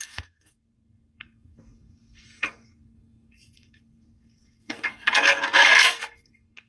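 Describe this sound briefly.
Metal clinking, rattling and scraping as the parts of a chassis knockout punch are handled and fitted through a pilot hole in a sheet-metal enclosure. The sounds come as sharp clicks and several clattering bursts with quiet gaps between.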